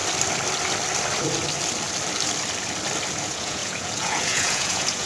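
Chicken curry gravy simmering in a pan, bubbling steadily as it cooks down on high heat.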